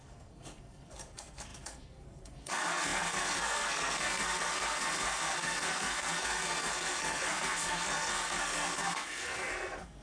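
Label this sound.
engine starter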